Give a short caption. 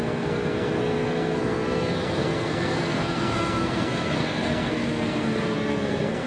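Ferrari 488 Pista's twin-turbocharged V8 driven hard on track, its pitch rising and falling again and again as the car accelerates, changes gear and brakes.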